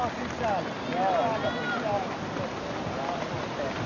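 Distant, indistinct raised voices calling out again and again, their pitch rising and falling.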